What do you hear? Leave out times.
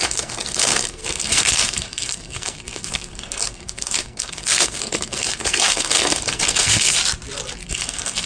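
Plastic wrappers of Panini Donruss basketball card packs crinkling in the hands.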